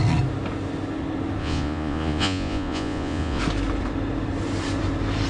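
Induction hob running with a steady hum while a pan of milk heats on it, with a few faint clicks about one and a half to two and a half seconds in.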